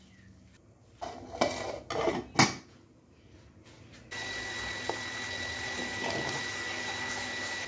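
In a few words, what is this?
cooking pot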